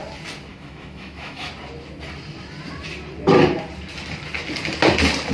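Plastic wrap and tape on a fishing-rod tube being cut and picked at by hand, making faint rustling and scraping. A single loud, brief sound comes about three seconds in, and livelier handling noise follows near the end.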